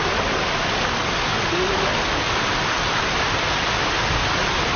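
Fountain water jets shooting up and splashing down into a shallow basin: a steady rushing splash of falling water.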